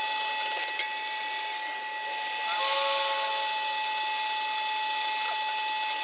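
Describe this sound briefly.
Benchtop mill-drill running with a steady high whine while a twist drill bores a hole through a metal chuck adapter plate, with a few short squeals from the bit cutting.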